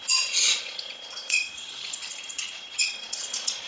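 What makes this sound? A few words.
fork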